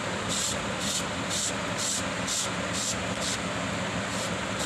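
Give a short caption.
A hand rubbing briskly along a bare forearm.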